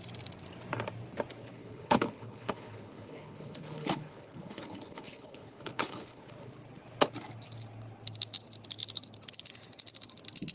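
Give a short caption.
Small metal bicycle parts (shifters, a brake lever, a front derailleur and headset bearing cups) clinking and rattling in irregular knocks as they are lifted from a bucket of soapy wash water and set down on a bench and in a plastic dish, with now and then a slosh of water.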